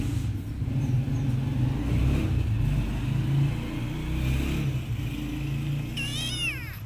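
Domestic cat purring close to the microphone, a low steady rumble. Near the end a kitten gives a high meow that falls in pitch.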